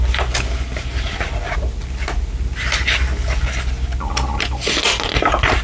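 Pages of a hardcover picture book being opened and turned by hand: faint paper rustles and crinkles with small clicks, a sharper rustle about four and a half seconds in and more just before the end.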